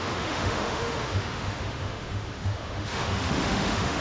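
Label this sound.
ocean waves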